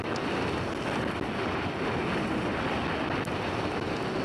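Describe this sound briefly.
Steady wind rushing over a helmet camera's microphone during a downhill ski run, mixed with the hiss of skis sliding on packed snow.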